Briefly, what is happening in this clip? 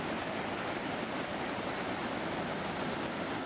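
Rushing water of the White Nile, a loud, steady rush with no break.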